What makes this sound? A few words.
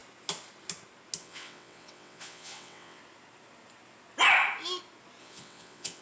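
dog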